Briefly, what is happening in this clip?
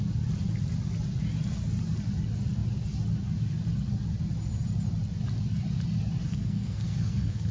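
A steady low motor drone runs throughout, with a few faint short clicks high above it.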